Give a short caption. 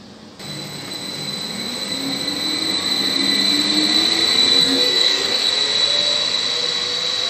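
Stadler Flirt (ETR 170) electric multiple unit pulling away from the platform. Its traction motors give a whine that climbs steadily in pitch as it accelerates, over a steady high electrical whine.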